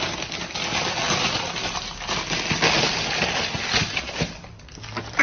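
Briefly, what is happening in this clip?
Baby monkey biting and chewing on a red ice lolly.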